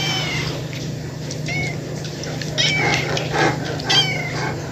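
Young kitten meowing, a string of short, high-pitched mews that fall in pitch, about five in all.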